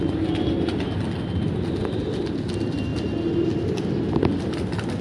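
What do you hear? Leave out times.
Large flock of domestic high-flyer pigeons cooing together in a steady, overlapping murmur, with scattered sharp claps of wings as birds take off and land.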